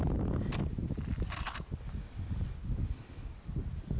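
Wind buffeting the microphone with a steady low rumble, broken by a sharp click just under a second in and a short rustle a little later while fishing line is handled by hand.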